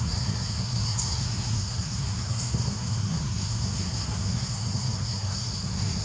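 Steady, high-pitched insect chorus with faint chirps recurring every second or so, over a steady low rumble.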